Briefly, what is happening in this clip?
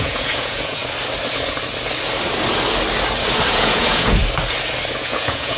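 Raw ground beef sizzling steadily in a skillet as it browns, stirred and broken up with a silicone spatula.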